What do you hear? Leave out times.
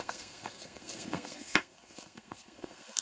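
Small handling sounds of hand-sewing a zori's fabric toe post.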